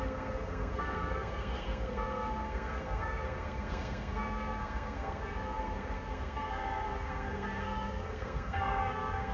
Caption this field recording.
Every Saturday at noon Linz tests its warning sirens - a sound heard city wide. The 12 o'clock bells ring at the same time. At this place in Bindermichl Park they all sound from the mid distance. Rap playing from a kid's phone is nearer, as is the shuffling of his feet on gravel. There is a strong wind from the south blowing autobahn roar towards this spot.